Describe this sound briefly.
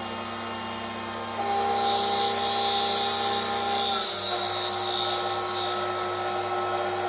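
Small benchtop metal lathe running with a steady motor hum and whine, the tool cutting the spinning workpiece in short passes.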